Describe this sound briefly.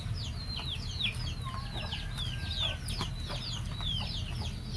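Chickens clucking in a low, wavering run, with a dense stream of rapid, high, falling chirps over it.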